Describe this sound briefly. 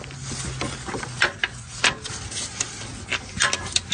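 Scattered metal clicks, clinks and scraping as engine parts and tools are handled.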